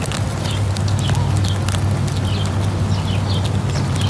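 Squirrel gnawing food held in its paws, making small scattered crunching clicks. A steady low hum runs underneath, with faint bird chirps.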